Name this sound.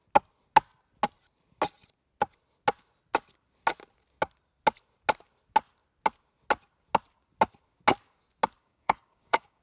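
axe chopping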